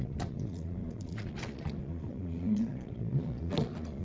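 Soft wet squelches and small clicks of marinated pork pieces being handled and laid by hand onto banana leaves, with a sharper tick about four seconds in.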